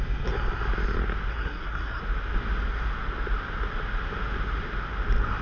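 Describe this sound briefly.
Wind rushing over the camera microphone of a paraglider in flight: a steady noise with heavy low buffeting.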